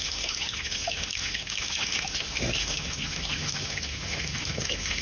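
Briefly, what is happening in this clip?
Steady trickle of water pouring into a koi pond.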